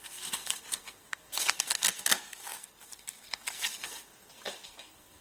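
Nylon fabric inside a rucksack rustling and crinkling as a hand rummages through its inner pockets, in several short bursts, loudest about one and a half seconds in.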